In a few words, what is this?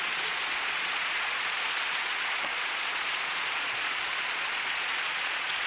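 applause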